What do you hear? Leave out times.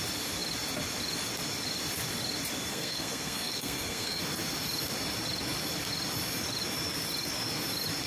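Night insects (crickets) chirping steadily, one with regular pulsing chirps.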